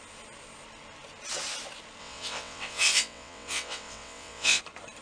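A short scratchy rustle about a second in, then a string of sharp clicks and light knocks of small hard craft tools and objects handled on a desktop, the loudest near the end.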